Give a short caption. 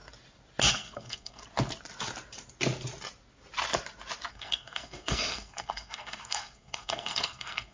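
Ring-binder budget folder being handled: plastic zip sleeves crinkling and rustling.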